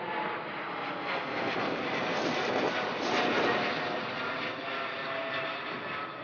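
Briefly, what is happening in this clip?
Jet airliner passing low overhead.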